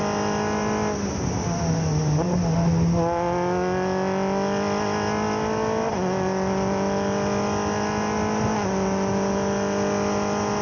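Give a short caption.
FIA-F4 formula car's engine heard from on board at race pace: the revs climb through the gears and drop sharply at each gear change and on downshifts into corners. A steady high hiss of wind runs underneath.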